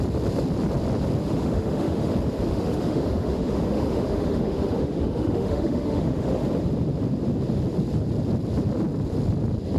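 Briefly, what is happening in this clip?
Steady, loud wind rush on a helmet-mounted camera microphone while riding a Junak M12 Vintage 125 cc motorcycle, with the motorcycle's running blended into the noise.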